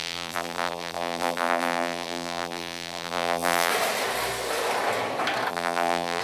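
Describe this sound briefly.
A 10-head multihead weigher running: food pieces clattering down its feed cone and vibrating pans into the metal weigh hoppers, amid steady machine noise.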